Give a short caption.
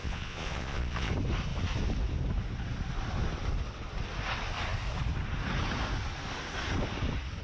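Wind buffeting an action camera's microphone while a snowboard slides down the slope.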